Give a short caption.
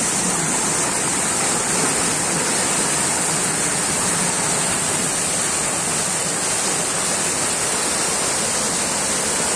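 Muddy, fast-flowing Neelum River rushing over rocks in white-water rapids: a loud, steady rush of water.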